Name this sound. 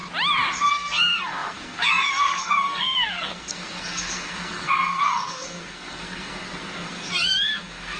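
puppy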